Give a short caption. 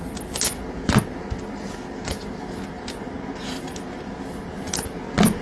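Stiff Bowman Chrome trading cards being handled and stacked: scattered light clicks and taps as the cards slide and knock against each other, with a few sharper taps spread irregularly through the stretch.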